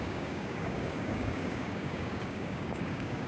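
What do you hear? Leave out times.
Rough surf breaking against a rocky shore: a steady rushing wash of sea water, with some wind on the microphone.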